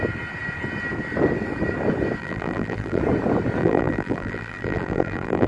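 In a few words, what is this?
crossing bell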